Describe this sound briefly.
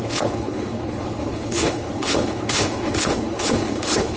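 Chinese cleaver finely chopping green chives on a cutting board.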